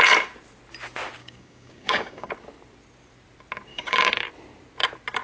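Sharp clicks and light metallic clinks from small screws and a screwdriver handled against the plastic housing of a Philips Respironics Remstar CPAP machine as its two screws are fitted: three louder clinks, then a run of quicker light ticks near the end.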